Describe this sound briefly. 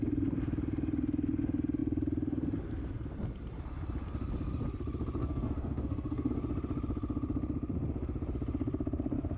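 Honda XL600R's single-cylinder four-stroke engine running under way at a steady pace.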